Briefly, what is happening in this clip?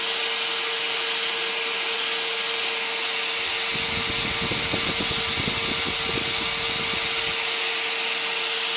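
Makita grinder mounted on a lathe as a tool-post grinder, running with a steady whine while its stone grinds a steel file shank turning in the lathe chuck, over a constant grinding hiss.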